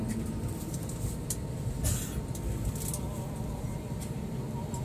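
Steady low rumble inside a jet airliner's cabin as it rolls along the runway just after landing, with a brief hiss about two seconds in.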